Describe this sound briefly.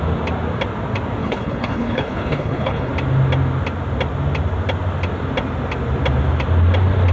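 Vehicle cabin on the freeway.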